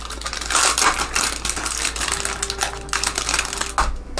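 Foil wrapper of a Topps baseball card pack crinkling and tearing as it is pulled open by hand, in irregular crackles, with a sharper click about four seconds in.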